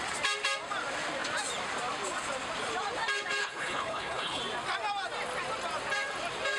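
Several people talking loudly at once on a busy street, with vehicle horns honking in short blasts a few times and a longer blast near the end.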